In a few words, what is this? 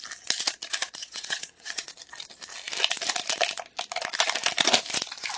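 card pack wrapper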